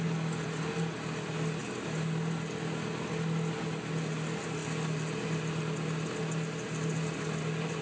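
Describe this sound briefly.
Off-road vehicle engine running at a steady, high speed while driving.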